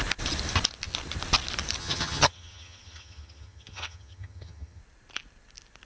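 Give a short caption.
Masking tape being peeled off a spray-painted pane, crackling and tearing with many small clicks.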